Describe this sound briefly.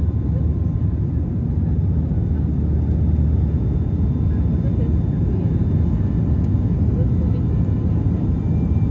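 Cabin drone of an ATR 72-600 in flight: a steady low hum from its six-bladed turboprop propellers under a wash of air noise.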